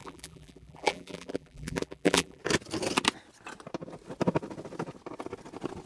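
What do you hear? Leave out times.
Irregular knocks, taps and clicks with some scraping and rustling, from a diesel air heater being handled and fitted into a plywood stand.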